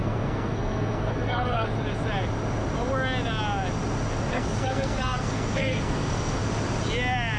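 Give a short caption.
Engine and propeller of a single-engine high-wing jump plane running steadily in flight, heard inside the cabin as a loud steady drone with a low hum and wind rush.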